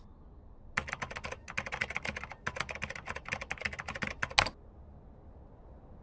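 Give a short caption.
Typing on a computer keyboard.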